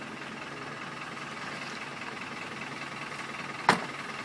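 A steady mechanical drone, like an engine running, holding several fixed tones. A single sharp knock about four seconds in.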